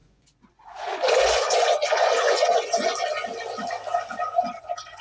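Boiled beans being poured from a basin into a clay cooking pot over a wood fire: a wet rushing hiss that starts about a second in and slowly dies away, with a few soft low knocks.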